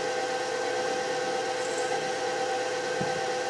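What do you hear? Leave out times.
KitchenAid Professional HD stand mixer's electric motor running steadily with the wire whisk turning in the steel bowl, a constant humming whine.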